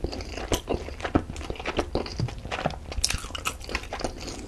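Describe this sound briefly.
Close-miked biting and chewing of sauced fried chicken drumsticks: the crisp coating crunches and crackles in a constant stream of small clicks.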